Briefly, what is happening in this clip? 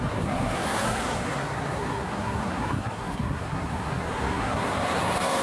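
A Scania lorry's diesel engine running steadily with a low, even hum, under a continuous broad motor noise.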